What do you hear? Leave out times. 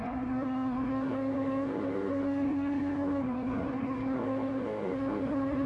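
GT3 race car engine heard from inside the cockpit, accelerating hard and shifting up through the gears.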